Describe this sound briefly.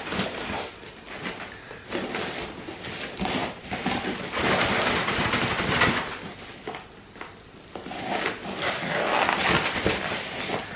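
Cardboard box and packaging being pried and torn open by hand.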